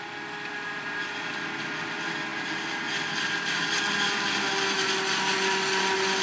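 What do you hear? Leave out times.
Claas Jaguar 840 forage harvester chopping maize: a loud, steady high-pitched machine whine from the chopping cylinder and crop blower over a rushing hiss.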